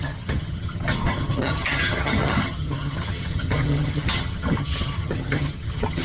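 Footsteps rustling and crunching through dry leaves and brush, many short crackles over a steady low rumble on the microphone.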